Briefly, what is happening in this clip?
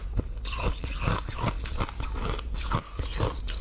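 Flavoured shaved ice being bitten and chewed, close to a clip-on microphone: a steady run of crisp, icy crunches.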